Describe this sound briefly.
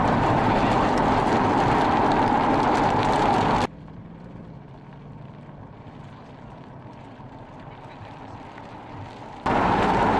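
Ford Mustang driving at speed: steady engine and road noise.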